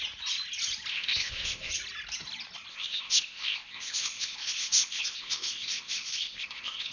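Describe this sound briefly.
A flock of budgerigars chirping and chattering nonstop, many high-pitched calls overlapping.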